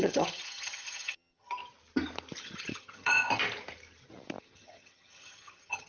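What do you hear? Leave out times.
Chicken frying in oil in a nonstick pan.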